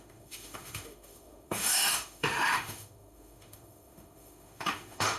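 Sliced red onion swept off a wooden chopping board into a glass bowl: short scraping rustles at the start and about one and a half and two and a half seconds in. Near the end a kitchen knife is set down on the board with two knocks, the second the loudest.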